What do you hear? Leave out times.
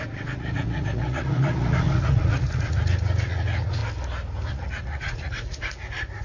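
Rottweilers panting quickly and steadily with open mouths.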